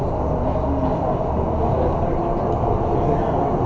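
Steady low rumble and hum of an ice arena, with indistinct spectator chatter mixed in.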